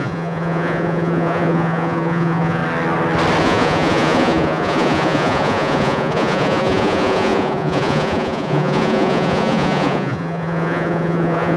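Propeller aircraft engine drone, a steady many-toned hum that shifts abruptly to a new pitch and level several times.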